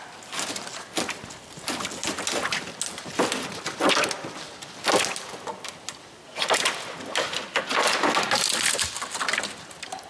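Footsteps crunching through snow and brush, with a long dead branch dragged and scraping through the snow and twigs, in irregular bursts of crunching and snapping.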